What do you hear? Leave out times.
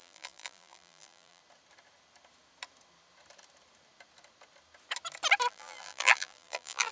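Sheet-metal casing of a Tascam DA-30 mkII DAT deck being handled and fitted back together: scattered clicks.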